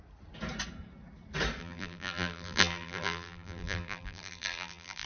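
Irregular metal clanks and scrapes as a Weber chimney starter full of burning lump charcoal is gripped and lifted off the grill's charcoal grate, the lit coals shifting and clinking inside it. The rattling grows denser near the end.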